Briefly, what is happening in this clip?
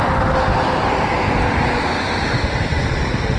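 A diesel tractor-trailer driving past.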